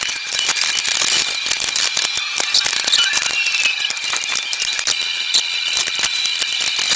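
A new A/C condenser being set into place and its refrigerant line fittings handled: irregular light metallic clicks, taps and rattles, a few louder knocks among them, over a faint steady high whine.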